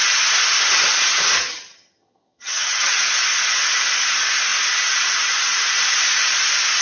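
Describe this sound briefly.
Steam hissing out of a Philips electric pressure cooker's pressure-release valve as it is vented by hand after cooking.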